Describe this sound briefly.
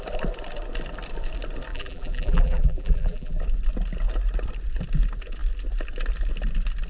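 Water sloshing and gurgling around a camera held underwater by a snorkeller, over a steady low rumble, with scattered small clicks.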